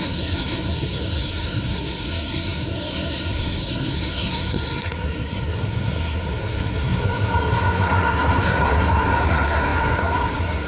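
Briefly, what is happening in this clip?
Freight train of coal hopper cars rolling past, a steady rumble of wheels on rail.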